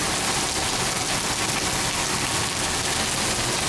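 Pouring rain hitting a wet paved driveway and garden plants: a steady hiss with scattered ticks of single drops.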